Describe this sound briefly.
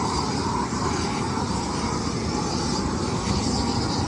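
Propane roofing torches burning steadily with a rushing hiss as they heat modified-bitumen roll roofing being torched down.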